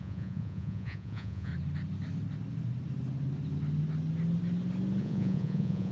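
A heavy road vehicle's engine pulling away and accelerating, its low note rising steadily for about five seconds, then dropping as it shifts gear near the end.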